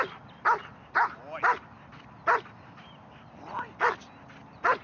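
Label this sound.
dog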